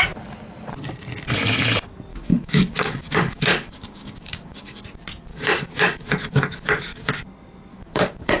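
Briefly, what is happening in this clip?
Hand-made kitchen sounds of food prep: a long string of sharp taps, clicks and knocks from handling packaging and plastic lunchbox containers on a countertop.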